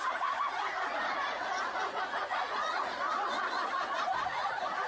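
Several people laughing and chuckling together, steady and continuous, with many voices overlapping.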